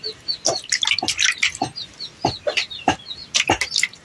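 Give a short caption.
A knife cutting and scraping raw fish over steel plates: many short clicks.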